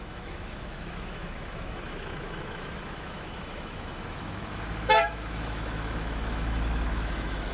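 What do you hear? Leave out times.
Off-road 4x4s driving past one after another, engines running and tyres on the road, louder as each one nears.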